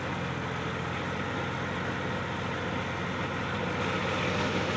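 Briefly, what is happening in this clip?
Sonalika DI-50 RX tractor's diesel engine running steadily while the tractor drives, heard from the driver's seat.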